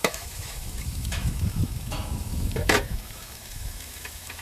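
Raw beef burger patties sizzling on the hot grate of a preheated gas grill. A few sharp metal clinks from the spatula and sheet pan break through, the loudest about three seconds in.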